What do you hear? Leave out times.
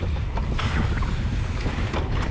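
Wind buffeting the microphone of an action camera on a mountain bike being ridden fast over bumpy grass and sand, with short clicks and knocks from the bike over the ground.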